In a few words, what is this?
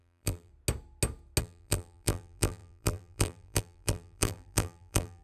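hammer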